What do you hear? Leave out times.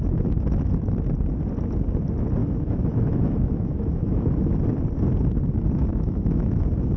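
Steady, loud wind rush buffeting the microphone of a camera mounted on a moving ice boat, mixed with the low rumble of its steel runners gliding over the ice.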